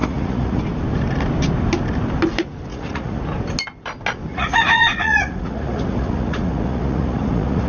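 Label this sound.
rooster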